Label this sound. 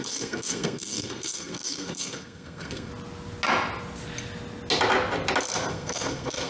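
ratchet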